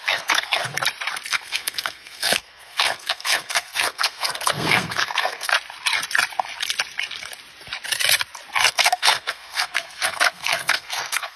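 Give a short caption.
Giant panda biting and chewing a raw carrot.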